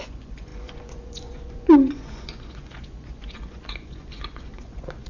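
Close-up mouth sounds of a person chewing a bite of fufu dipped in efo riro vegetable stew: soft wet smacks and small clicks. About one and a half seconds in, a short hum slides down in pitch.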